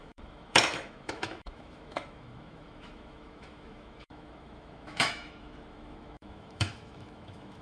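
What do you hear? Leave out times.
Sharp plastic clacks and knocks from a Bluetooth speaker's plastic housing and parts being taken apart and handled: about six separate hits.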